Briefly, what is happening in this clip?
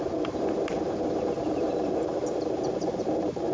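A steady low droning hum with a few faint sharp clicks and high ticks over it.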